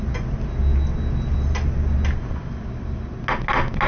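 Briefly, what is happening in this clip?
A spoon clicks lightly against a bowl a few times.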